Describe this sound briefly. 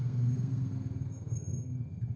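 A congregation of men chanting dhikr together in low, drawn-out unison notes, the many voices blending into a steady drone.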